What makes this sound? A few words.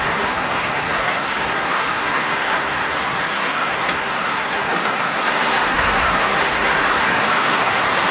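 rain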